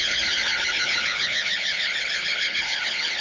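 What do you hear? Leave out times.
Rubber balloon held up to the microphone, giving one long, high, wavering squeal whose pitch slowly sags and rises again while it gradually grows quieter.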